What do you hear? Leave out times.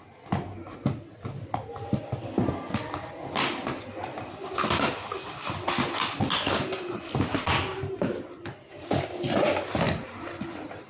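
A cardboard retail box being cut open and unpacked by hand: a utility knife slitting the seal.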